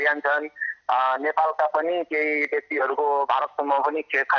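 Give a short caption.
A man talking continuously over a telephone line, with the thin, narrow sound of a phone call.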